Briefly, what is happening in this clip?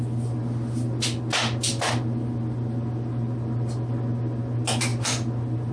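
Kitchen clatter: several groups of short clicks and knocks from dishes and utensils being handled on a countertop, over a steady low hum.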